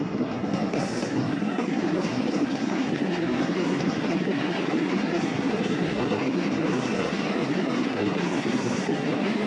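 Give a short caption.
A Bombardier R142 subway train passing close by at speed: a loud, steady sound of steel wheels on rail, with occasional clicks.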